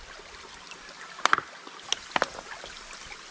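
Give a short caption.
A few sharp clicks and knocks, four in all and spread out, over a faint low outdoor rumble.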